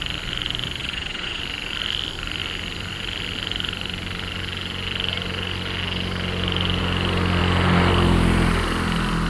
next to the bridge, Frogs chirping, Flow sound, Traffic Sound
Puli Township, 桃米巷48號